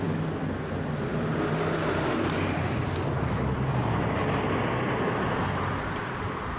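A motor vehicle passing by on the street: engine hum and tyre noise rise over about five seconds and then fade.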